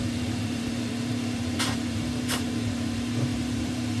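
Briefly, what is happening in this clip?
Steady low hum over room noise.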